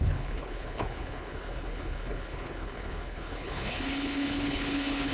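A thump just after the start, then a cordless drill with a spade bit spins up about three and a half seconds in and runs steadily, its bit cutting into the plastic wall of a five-gallon bucket.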